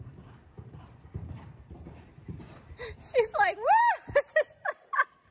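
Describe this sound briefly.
Horse's hoofbeats cantering on sand arena footing, a run of dull, rhythmic thuds.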